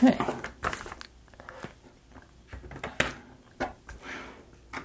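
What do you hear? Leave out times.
A small flat hand file rasping across the teeth of a laser-cut plywood gear in short bursts of quick strokes with pauses between, cleaning leftover bits off the cut edges.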